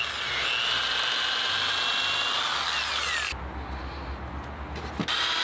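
Corded electric drill boring 3/8-inch dowel holes through a metal doweling jig into pressure-treated wood. It runs with a high whine for about three and a half seconds, stops while the jig is moved, then a sharp knock and it runs again.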